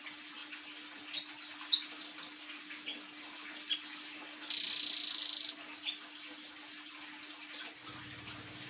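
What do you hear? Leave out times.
Blue nuthatch calling: scattered short, high chips.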